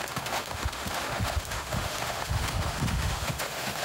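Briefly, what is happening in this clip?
Hoofbeats of a ridden Quarter Pony gelding walking on a dirt arena: a steady clip-clop of soft footfalls.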